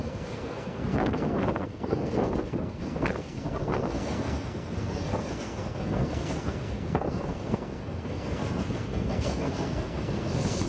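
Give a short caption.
Freight train of loaded steel flatcars and gondola cars rolling past close by.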